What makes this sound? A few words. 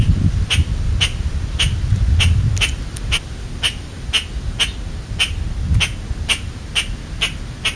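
crow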